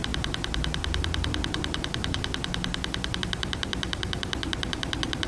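Steady, rapid metronome-like ticking, about ten evenly spaced ticks a second, as a background pulse track under a guided-relaxation recording.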